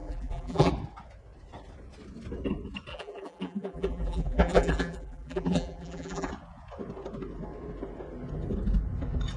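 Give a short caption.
Irregular metallic knocks, clicks and scrapes of hand tools on the steel frame of a lowbed trailer as its bolted connections are loosened.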